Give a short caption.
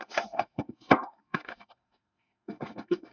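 Unsealing a shrink-wrapped trading-card box by hand: crinkling and tearing of the plastic wrap, with the box and its foil-wrapped pack handled in scattered clicks and knocks.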